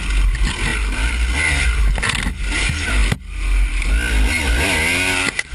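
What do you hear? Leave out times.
Off-road dirt bike engine revving up and down as it is ridden hard along a rough trail, heard from a camera mounted on the bike, with heavy wind rumble on the microphone and frequent knocks and rattles from bumps.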